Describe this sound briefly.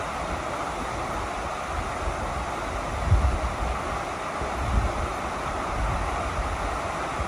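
Waterfall pouring into a plunge pool: a steady, even rush of falling water, with scattered low thumps of wind on the microphone.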